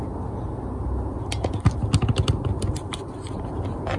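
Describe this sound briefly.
Handling noise from a camera being moved and repositioned: scattered, irregular clicks and knocks with some rustling.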